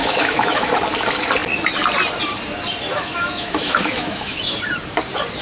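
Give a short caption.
Mutton and pointed gourd curry boiling hard in a metal pot, a steady bubbling, with birds chirping in the background.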